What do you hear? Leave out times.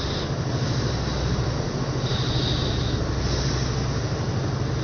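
Irish Rail intercity train standing at the platform with its diesel idling: a steady low hum.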